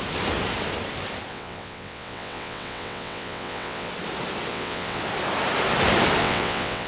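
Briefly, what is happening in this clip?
Ocean waves breaking and washing up a beach.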